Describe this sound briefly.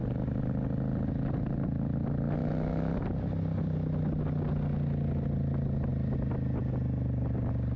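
Motorcycle engine running under way.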